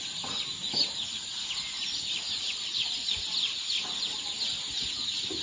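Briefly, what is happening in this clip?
A brood of newly hatched chicks peeping nonstop: many short, high peeps overlap into a dense, continuous chorus.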